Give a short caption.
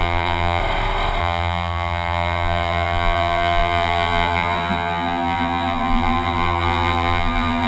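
Ferrari 458 Challenge's V8 racing engine heard from inside the cabin, running hard at speed.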